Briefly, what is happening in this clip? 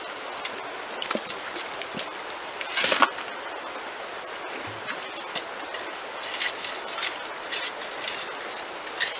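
Shallow stream running over stones, with repeated scraping and knocking of a hand tool digging into the gravel and rocks of the streambed. Several sharper clacks stand out.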